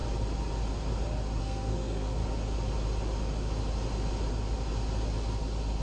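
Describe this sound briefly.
Single-engine light aircraft's piston engine and propeller running steadily, heard from inside the cockpit as a continuous drone.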